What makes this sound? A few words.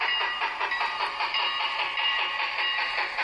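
model train sound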